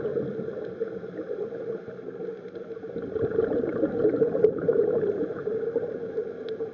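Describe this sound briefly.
Scuba regulator breathing heard underwater.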